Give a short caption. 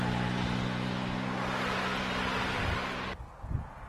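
A motor vehicle's engine running steadily nearby with tyre and road noise.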